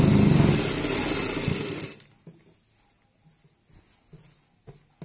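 Domestic sewing machine stitching a seam at speed for about two seconds, then stopping, followed by a few faint clicks.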